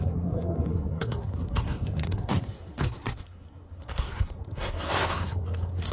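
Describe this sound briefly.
Roofing work: about five sharp knocks.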